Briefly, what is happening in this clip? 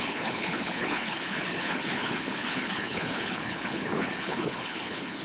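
GWR tank steam locomotive running along the track with a coach in tow, a steady loud rush of running noise.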